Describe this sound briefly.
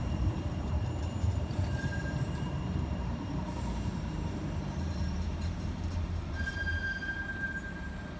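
Vossloh Citylink Class 399 tram-train moving off from a street stop and running past, with two short beeping signals early on and a high squeal from the wheels on the curved street track later.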